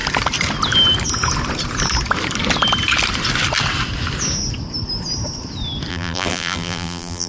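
After about a second of silence, a bird repeats a short high whistle that slides down in pitch, roughly every two seconds. Scattered clicks and light knocks come from handling the fish on a metal lip-grip scale, over low outdoor noise, with a short louder rush of noise a little after seven seconds.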